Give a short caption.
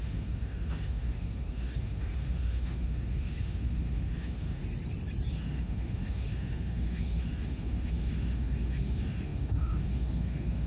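Outdoor ambience of a steady insect chorus, with a constant low rumble underneath.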